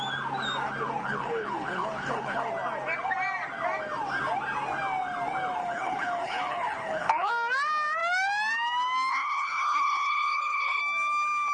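Ambulance siren at close range, running a fast yelp of about three pitch sweeps a second, then switching about six and a half seconds in to a long rising wail that climbs and holds one high note.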